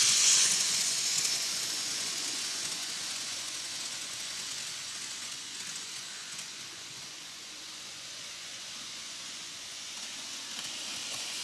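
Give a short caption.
KATO N gauge 185 series model train running on its track, giving a high hissing whir from its wheels and motor.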